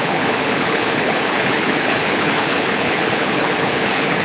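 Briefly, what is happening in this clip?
Small waterfall pouring into a plunge pool: a steady, loud rush of falling water.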